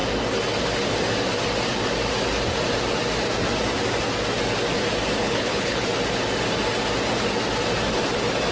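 Large industrial floor fan running at a steady speed: an even rushing of air with a faint steady motor hum underneath.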